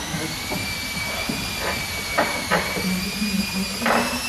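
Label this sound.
motor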